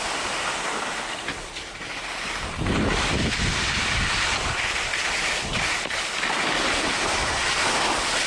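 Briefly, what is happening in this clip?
Skis scraping and skidding over choppy packed snow on a fast descent, with wind buffeting the camera microphone.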